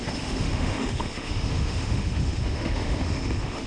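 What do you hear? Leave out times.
Mountain bike descending a dirt singletrack: wind noise over the action camera's microphone and tyres rolling on dirt, with scattered sharp knocks and clatters from the bike over bumps.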